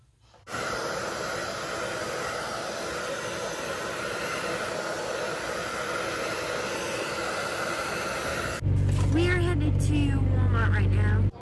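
Handheld hair dryer switching on about half a second in and running steadily while drying a small dog after its bath. It cuts off suddenly near the end, giving way to a loud low hum with a voice over it.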